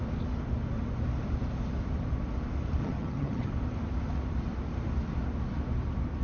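Boat engine running steadily: a constant low rumble with a steady hum and no change in pace.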